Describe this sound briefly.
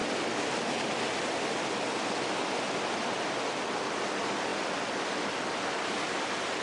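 Sea surf washing onto a sandy beach: a steady, even rush of waves.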